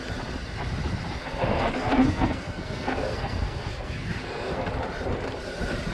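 Full-suspension mountain bike riding down a dry dirt singletrack: a steady rumble of knobby tyres over the dirt, with irregular rattling from the bike over bumps.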